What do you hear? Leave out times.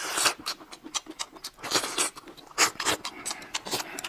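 Close-miked eating sounds.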